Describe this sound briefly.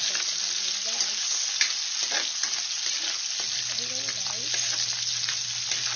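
Chopped pork, garlic, onion and peppers sizzling in hot oil in a wok, stirred with a metal spatula that scrapes and clicks against the wok again and again.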